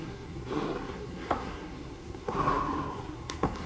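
Two faint, heavy breaths out, nearly two seconds apart: someone winded from exercise catching their breath. A couple of small clicks and a low steady hum sit underneath.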